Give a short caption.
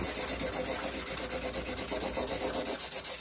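Green Sharpie felt-tip marker scribbling on paper in quick back-and-forth strokes, colouring in a large area.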